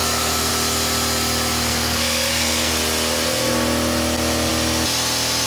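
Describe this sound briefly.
Indexable-insert end mill, a 20 mm BIG Daishowa Fullcut Mill, cutting a slot in S55C carbon steel: a steady machining whine over a hiss of cutting and chips.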